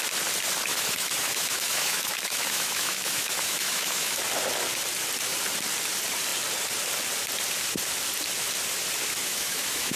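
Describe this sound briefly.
Snow falling on dry reeds and bare branches, a steady fine pattering hiss made of countless tiny ticks. A few louder taps stand out.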